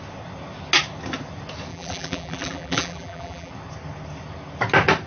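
A few sharp clicks and light taps, with a single click about half a second in, scattered ticks after it, and the loudest, a quick run of two or three clicks, about four and a half seconds in.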